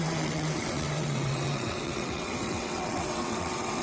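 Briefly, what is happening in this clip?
Steady jet-like rushing roar from inside a steam-injected benchtop charcoal gasifier, fuel combusting inside the device.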